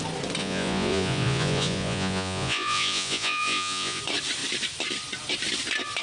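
Flat rice noodles sizzling in a hot wok. A low hum cuts off after a few seconds, and then a metal spatula scrapes and clanks against the wok in quick, irregular strokes as the noodles are stir-fried.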